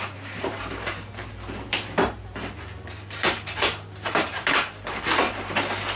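A blade cutting and scraping through the packing tape on a corrugated cardboard shipping box: a run of short, sharp scrapes that start about one and a half seconds in and come several a second by the end.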